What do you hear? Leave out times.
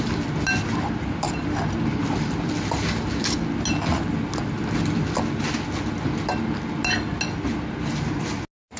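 A metal fork clinking and scraping against a ceramic plate at irregular intervals while stirring chopped cha-om (acacia shoots) into beaten egg, over a steady low hum.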